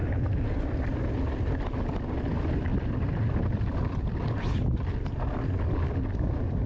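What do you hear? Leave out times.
Wind buffeting the microphone of a moving mountain bike, a loud steady low rush, with scattered clicks and rattles from the bike and tyres over the ground.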